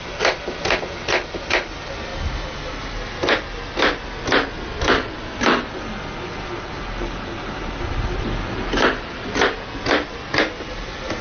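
A kitchen knife chopping through radish and striking the cutting board, in runs of four or five quick, crisp strokes about two a second, with short pauses between runs.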